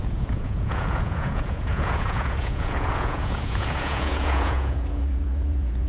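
Wind buffeting a helmet-mounted GoPro's microphone during a downhill ski run, with skis scraping over snow in surges through the middle. A steady low hum comes in about four seconds in.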